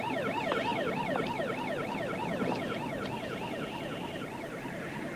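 Emergency vehicle sirens yelping, their pitch sweeping quickly up and down about three times a second, with two sirens overlapping out of step. They fade near the end.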